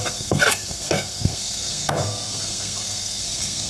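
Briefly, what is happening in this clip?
Cleaver blade tapping and chopping on a thick wooden chopping board as whole shrimp are trimmed: irregular sharp knocks, some single and some in quick pairs, over a steady high hiss.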